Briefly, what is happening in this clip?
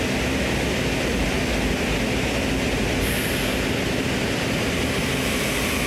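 Washington Metro (WMATA) subway train running on the track, a steady rumble.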